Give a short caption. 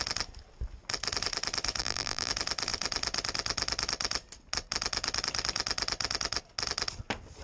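Airsoft electric guns firing on full auto.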